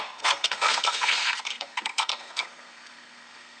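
Plastic oil-filler cap and dipstick being drawn out of a lawnmower engine's filler neck: a quick run of clicks and scrapes for about two and a half seconds.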